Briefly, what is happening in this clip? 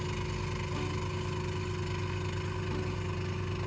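Small inboard engine of a bangka (outrigger motorboat) running steadily at cruising speed, with water rushing and splashing along the hull and outriggers.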